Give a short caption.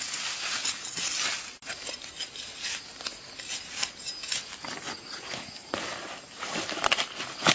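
Scraping and crunching of dry soil and leaf litter as a hole is dug by hand with a small tool, with dry leaves rustling and a faint steady high insect whine underneath.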